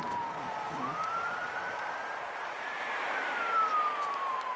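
Emergency-vehicle siren wailing, its pitch falling slowly, rising again about a second in, then falling once more. A couple of sharp clicks, one at the start and one near the end.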